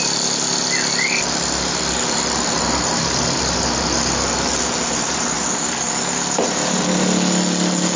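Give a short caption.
Model Wig-Wag engine running steadily on compressed air: a constant hiss of escaping air over a low, even hum, with a few light clicks and knocks from brass parts on the bench.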